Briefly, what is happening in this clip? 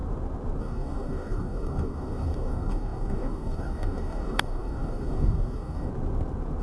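Steady rumble of a car driving at expressway speed, heard from inside the cabin.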